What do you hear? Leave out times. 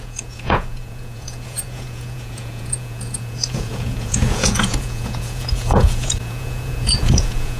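Small screws being driven with a hex driver into the front axle of a Traxxas TRX-4M RC crawler.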